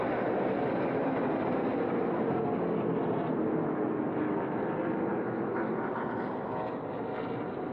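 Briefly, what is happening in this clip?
Race-truck V8 engines lapping a road course, their pitch rising and falling in overlapping curves as they rev up on the straights, shift and slow for corners.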